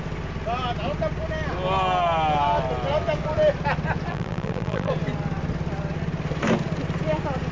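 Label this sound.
wok burner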